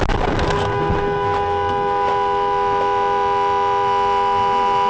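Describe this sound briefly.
A car collision.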